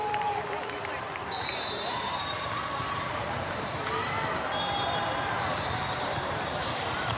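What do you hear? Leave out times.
Volleyball being struck and bouncing in a rally, with sharp hits scattered through a steady din of crowd chatter and player voices echoing in a large indoor hall.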